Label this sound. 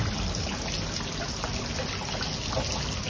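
water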